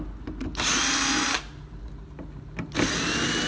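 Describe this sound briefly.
Cordless drill-driver backing out the screws of a tape deck's wooden back panel.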